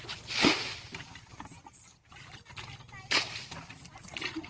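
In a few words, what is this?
water splash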